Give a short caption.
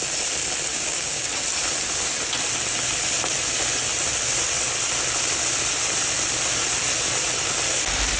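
Egg-battered bread frying in hot oil in a pan.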